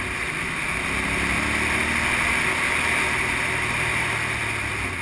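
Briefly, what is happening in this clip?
Motorcycle engine running at low revs.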